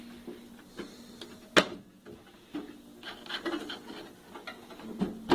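Parts of a microwave oven's front control panel being handled and pressed back into place on its casing: a few sharp clicks and knocks, the loudest about one and a half seconds in, with light rubbing and scraping between them.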